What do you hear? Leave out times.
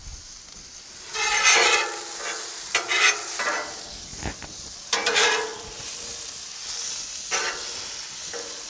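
Mushrooms sizzling in olive oil on a Blackstone griddle's flat steel top, interrupted several times by louder bursts of a spatula scraping and stirring them across the griddle.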